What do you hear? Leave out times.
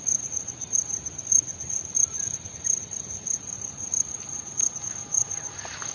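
Insect chorus at dusk: a steady, high, finely pulsing chirring of crickets, with a low rumble and occasional soft thumps underneath.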